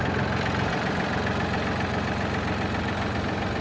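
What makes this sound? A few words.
tractor engine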